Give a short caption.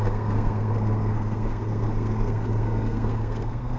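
Honda Gold Wing's flat-six engine running at cruising speed, with wind and road noise. Its pitch climbs slowly.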